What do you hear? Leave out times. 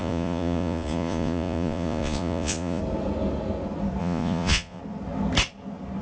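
Hand hammer striking an eye punch into red-hot medium-carbon steel on a swage block, starting the eye of a small hammer head.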